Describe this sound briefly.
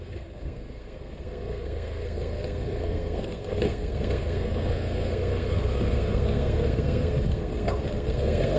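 BMW F800GS parallel-twin engine running as the motorcycle rides over a rough dirt forest track.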